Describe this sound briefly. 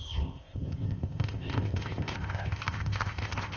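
Several people's voices calling out over a heavy, steady low rumble.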